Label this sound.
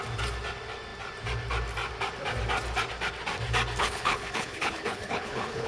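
dog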